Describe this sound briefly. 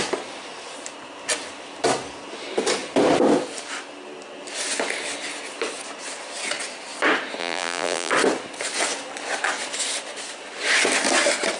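Cardboard packaging being opened and handled by hand: crinkling and tearing with many short taps and scrapes of cardboard.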